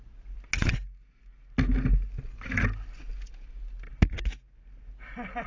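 Three loud bursts of knocking, scraping and rustling on a GoPro's microphone as it tumbles through grass in a quad bike crash. Near the end comes a quick run of short pitched calls, about five a second.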